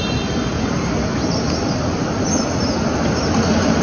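Steady outdoor background noise like distant traffic, with a few faint, high, short chirps in the middle and near the end.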